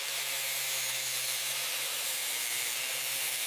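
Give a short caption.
A power tool running in two long runs.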